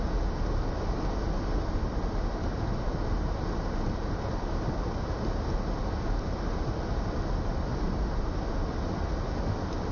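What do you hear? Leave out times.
Steady low rumble of a car driving slowly over snow, heard inside the cabin: engine and tyre noise on a packed-snow surface.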